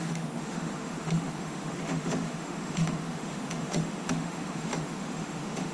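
Small metal clicks, irregular and spaced up to a second or so apart, as a hand tool works the positive battery terminal clamp loose, over a faint steady low hum.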